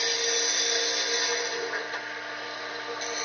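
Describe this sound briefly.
A gouge cutting the bottom of a glued-up segmented wooden bowl spinning on a wood lathe.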